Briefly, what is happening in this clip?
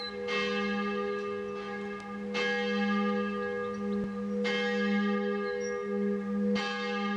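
Church bells ringing.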